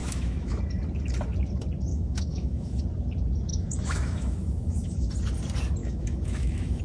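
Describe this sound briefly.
Open-air ambience on a boat on calm water: a steady low rumble with scattered faint ticks and chirps.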